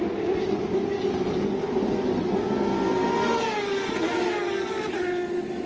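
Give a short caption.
A pack of Turismo Carretera race cars passing close by at speed. Many engines overlap, their pitches rising and falling as the cars accelerate and go by.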